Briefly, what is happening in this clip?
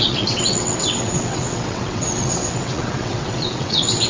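Small birds chirping and twittering in short clusters over a steady outdoor hiss.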